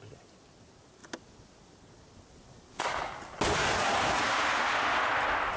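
Launch of a Stugna-P anti-tank guided missile. A sharp bang about two and a half seconds in is followed half a second later by a second, louder bang, then the rushing noise of the rocket motor, slowly fading as the missile flies off.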